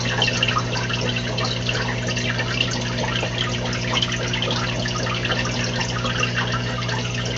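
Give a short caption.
Aquarium filter running: continuous bubbling and dripping of water over a steady low hum.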